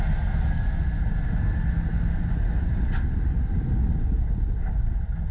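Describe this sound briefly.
Racing semi-truck's diesel engine running under load, heard up close from the truck itself.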